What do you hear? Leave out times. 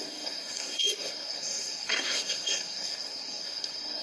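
A steady high insect trill in the background, with a few short knocks and rustles as ground coffee is shaken from a plastic canister into a glass carafe.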